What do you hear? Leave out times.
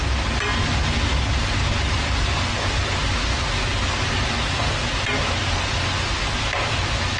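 Shrimp sizzling steadily in a hot frying pan, with metal tongs clacking sharply against the pan a handful of times as the shrimp are turned.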